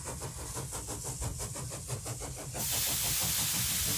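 A steam engine running with a quick, even beat. From nearly three seconds in, a loud steady hiss of escaping steam takes over.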